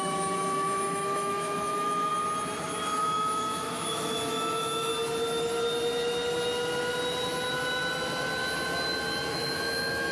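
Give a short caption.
Helicopter in flight, heard from inside the cabin: a steady turbine whine over rotor and engine noise.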